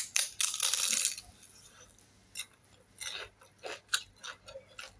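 A person biting into a fried chili dynamite roll, a green chili wrapped in a spring-roll wrapper, with a crunch that is loudest in the first second. Then chewing, with short scattered clicks and soft mouth noises.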